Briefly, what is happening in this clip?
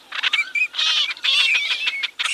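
A flock of common teal calling: the drakes' short, high whistled 'krick' notes repeated in quick runs.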